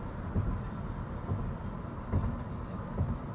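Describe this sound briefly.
Road noise inside a moving car.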